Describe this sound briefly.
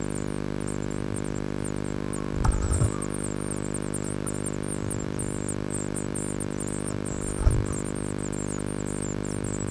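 Steady electrical hum from the nest-box camera under a rapid, high-pitched chittering of blue tit nestlings begging. Three dull knocks, the loudest sounds, come from birds moving in the wooden box, the last as an adult arrives with food.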